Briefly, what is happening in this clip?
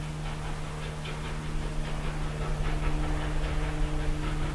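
Distant steam locomotive working toward the listener, its exhaust beats and a low rumble growing steadily louder.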